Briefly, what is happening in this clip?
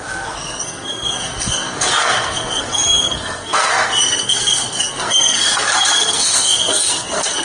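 Steel mason's trowel scraping and tapping as mortar is scooped from a tub and spread on a refractory brick: a run of short scrapes and clicks.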